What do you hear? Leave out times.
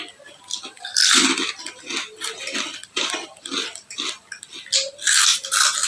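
Two children biting and chewing crisp potato chips: a steady run of irregular crunches.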